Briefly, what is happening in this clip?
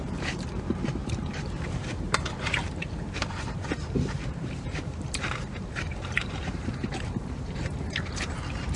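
Close-up chewing and biting of two people eating salad and rice: faint, irregular wet mouth clicks and crunches scattered throughout.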